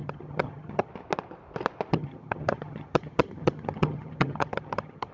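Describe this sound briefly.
Fireworks display.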